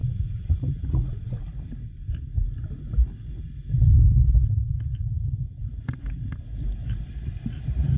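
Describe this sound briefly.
Muffled underwater sound picked up by a submerged camera.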